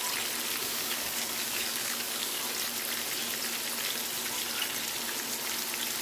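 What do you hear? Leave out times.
Marinated pork chops frying in butter, garlic and pan juices in a nonstick skillet. There is a steady sizzling hiss, scattered small pops and crackles, and a faint steady hum underneath.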